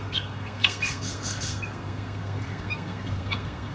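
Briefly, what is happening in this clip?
Birds chirping and calling in many short, quick notes, coming in busier clusters at times, over a steady low hum.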